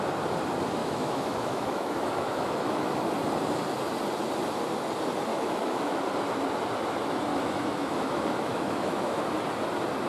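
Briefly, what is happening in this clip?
Freight train of tank and covered wagons, hauled by an electric locomotive, passing close by.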